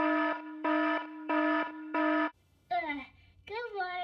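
Alarm clock beeping four times in a steady, buzzy tone, then stopping. About three seconds in, a high voice starts singing with gliding pitch.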